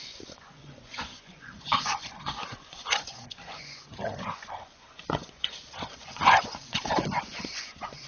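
Two dogs play-fighting, with short, irregular dog vocal noises that are loudest about six and a half seconds in.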